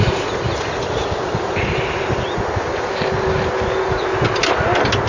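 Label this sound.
knocks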